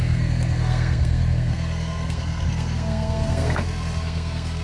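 John Deere 50G compact excavator's diesel engine running steadily as it works its arm, the engine note dropping slightly about two seconds in, with a brief faint whine later on.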